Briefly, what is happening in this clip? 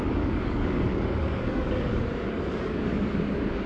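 Engine of a small wooden river motorboat running steadily, with the wash of water along the hull.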